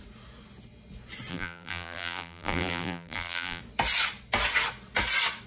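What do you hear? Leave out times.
Stainless-steel bench scraper scraping dough crumbs off a marble worktop.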